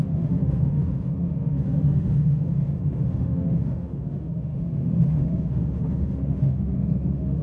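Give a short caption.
Car engine running steadily with a low rumble of tyres on a rough dirt road, heard from inside the cabin, the engine note drifting gently up and down.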